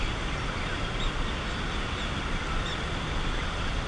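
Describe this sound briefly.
Steady hum of road traffic passing close by.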